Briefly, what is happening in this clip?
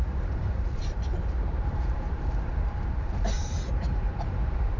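Steady low rumble of road and engine noise heard inside a vehicle's cabin while driving at freeway speed.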